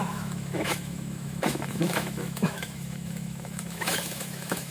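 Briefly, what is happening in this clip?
Pole-mounted harvesting chisel jabbing into an oil palm's crown: a string of irregular sharp chopping knocks, about eight.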